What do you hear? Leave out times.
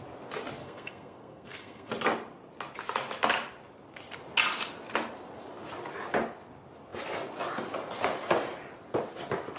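Unboxing handling noise: thin plastic packaging bags crinkling and rustling, with irregular clicks and knocks of a hard plastic insert tray and small parts being picked up and set down on cardboard and a wooden floor.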